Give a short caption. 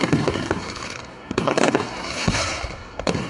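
Aerial fireworks going off: a string of sharp, irregular bangs from bursting shells, some coming in quick clusters, with crackling and hiss between them.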